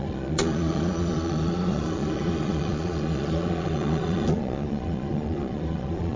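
A machine starts with a click about half a second in, runs with a steady tone for about four seconds, then cuts off suddenly, over a constant low hum.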